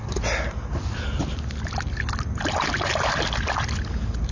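Water splashing and sloshing as a hand rinses mud and clay off a fossil shark tooth. It gets louder and busier from about two and a half seconds in.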